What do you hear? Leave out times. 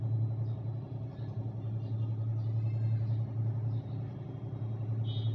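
A steady low mechanical hum.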